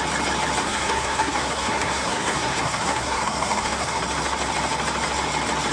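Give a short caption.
Metal lathe running and turning a metal workpiece, the cutting tool shaving it: a steady machine hum and cutting noise with a constant whine.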